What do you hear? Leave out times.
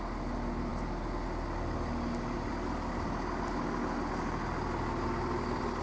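Class 170 Turbostar diesel multiple unit's underfloor diesel engines idling at a standstill.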